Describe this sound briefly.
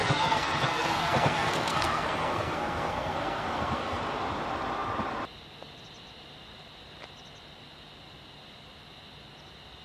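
JR East 211 series electric multiple unit approaching and passing at speed: the rumble builds.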